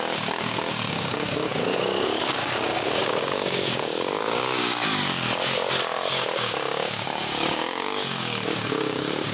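Dirt bike engines running and revving, the nearest a red Honda XR250 Tornado, a single-cylinder four-stroke. The engine note rises and falls in pitch, most clearly about halfway through.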